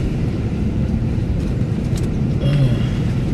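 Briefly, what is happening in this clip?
Car engine and road noise heard from inside the cabin as the vehicle rolls slowly, a steady low drone. A few light clicks and rattles sound now and then.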